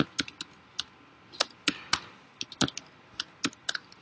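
Computer keyboard being typed: about fifteen separate key clicks in uneven short runs, as a word is keyed in.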